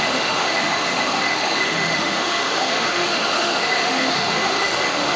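Handheld electric blower running steadily as it dries a wet dog's coat: a constant rush of air with a thin high whine.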